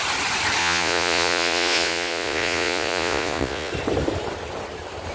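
Sea surf breaking and washing up the beach, a steady rushing noise that swells about a second in, with wind buffeting the microphone in uneven low thumps near the end.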